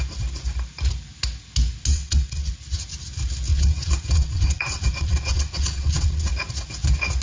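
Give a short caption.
Stone pestle grinding and crushing garlic, shallots, candlenuts and peppercorns with salt in a stone mortar (Indonesian cobek and ulekan), making a spice paste.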